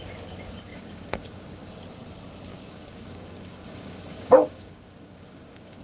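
American bully puppy giving a single short bark about four seconds in, over a steady low outdoor hiss. A short sharp click comes about a second in.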